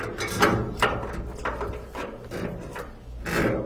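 Irregular scraping, rubbing and knocking as drain-cleaning equipment and the pipe-inspection camera's cable are handled, about six strokes with the loudest near the end.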